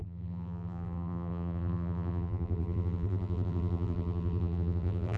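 Yamaha MT-07's parallel-twin engine, fitted with an aftermarket M4 exhaust, running steadily at low revs with a low steady drone. A brief sharp sound comes near the end.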